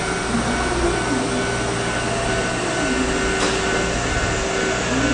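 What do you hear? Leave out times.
Steady hum of a Hankyu Kobe Line electric commuter train at a station, with faint tones from its electric equipment that dip and rise a few times.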